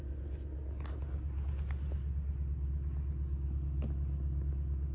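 Steady low rumble in a pickup truck's cab, with a few faint clicks about one, two and four seconds in.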